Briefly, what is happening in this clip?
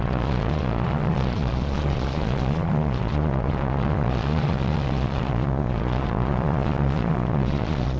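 Heavy wind noise buffeting a camera microphone on a windfoil rig under way.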